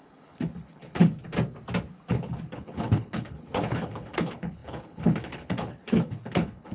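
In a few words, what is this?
boat knocks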